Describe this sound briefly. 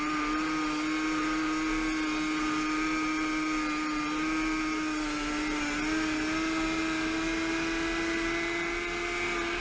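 A racing quad's engine heard from on board, held at high revs with a steady pitch down the straights.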